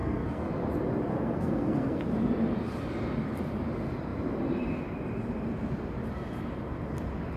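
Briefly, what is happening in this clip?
Steady outdoor rumble of vehicle noise.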